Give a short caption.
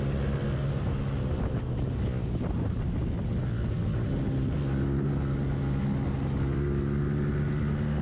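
Motorcycle engine running at speed in onboard riding footage.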